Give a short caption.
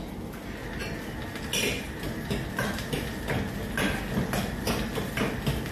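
A steady low hiss.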